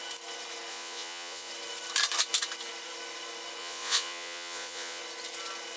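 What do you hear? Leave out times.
Aerosol can of clear coat spraying with a steady hiss.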